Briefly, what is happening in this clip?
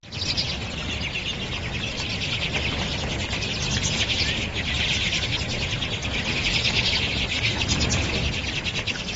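A large flock of redpolls chattering and twittering without a break, many calls overlapping into a continuous high chorus that swells and eases. A low rumble runs underneath.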